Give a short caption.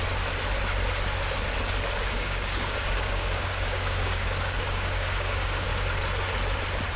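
Small stream flowing steadily through the arches of a stone bridge: a constant, even sound of running water.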